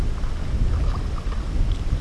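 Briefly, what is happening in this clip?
Kayak paddle strokes: water splashing and dripping off the paddle blades in small scattered splashes.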